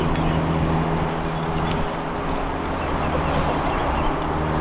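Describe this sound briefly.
A steady low motor hum under a constant wash of wind noise.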